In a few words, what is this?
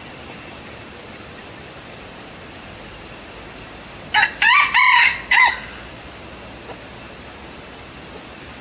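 rooster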